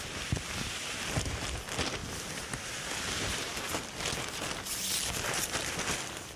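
Nylon tent flysheet rustling and crinkling as it is pulled and smoothed over a dome tent, with scattered small clicks.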